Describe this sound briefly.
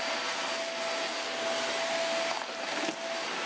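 Corded cyclonic stick vacuum running steadily as it is pushed across a hardwood floor: a rush of air with a steady high motor whine over it.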